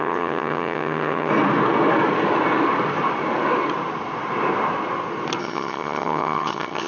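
Airbus A350-900's Rolls-Royce Trent XWB turbofans running at taxi power: a steady rushing hum with a thin whine, slowly fading. A few faint clicks near the end.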